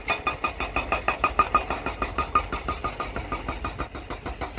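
An engine running steadily with a fast, even pulsing: construction machinery working at a stone-laying site.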